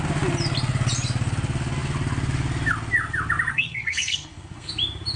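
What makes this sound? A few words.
songbird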